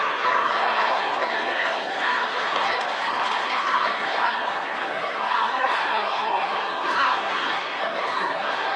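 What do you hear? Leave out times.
Football stadium crowd.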